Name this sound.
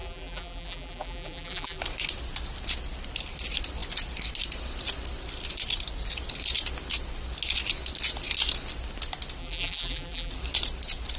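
coin bag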